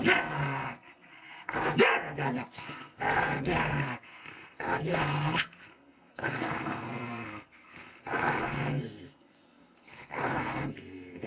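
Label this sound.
dog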